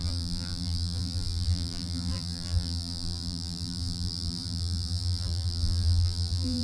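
Insects chirring in a steady, high-pitched drone, over a faint low rumble.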